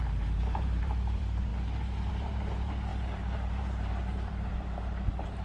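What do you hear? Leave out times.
Truck engines rumbling steadily as the trucks pull away.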